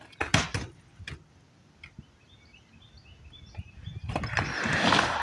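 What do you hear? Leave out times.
Skateboard clacks and knocks: a few sharp strikes of the board.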